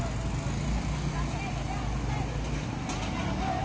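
Steady rush of floodwater flowing across a road, with a vehicle engine running low underneath and faint distant voices.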